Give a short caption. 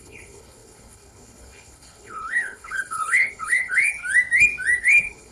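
Chestnut-capped laughingthrush (poksay mandarin) singing.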